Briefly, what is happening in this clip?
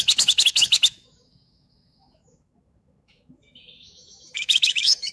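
Caged Javan fulvetta (wergan Jawa) singing. Phrases of about five quick, clear, falling whistles alternate with loud, harsh, buzzy rattles, and the rattles are the loudest sounds.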